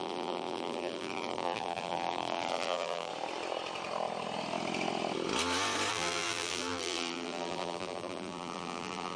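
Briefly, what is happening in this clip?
Two-stroke chainsaw running continuously.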